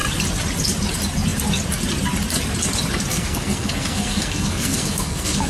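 Autumn rain dripping onto glazed earthenware jars: scattered, irregular drop ticks over a faint steady background.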